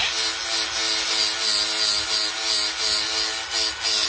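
Hand angle grinder with a sanding disc starting suddenly and grinding a brush cutter's steel blade: a steady motor whine over a harsh grinding rasp, its pitch wavering slightly as the disc works the edge.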